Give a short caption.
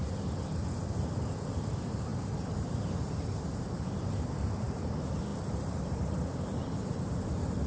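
Steady low outdoor rumble with a faint hiss above it, unbroken and with no distinct events.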